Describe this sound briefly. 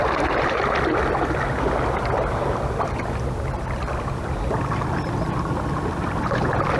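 Small sea waves lapping and washing against breakwater rocks.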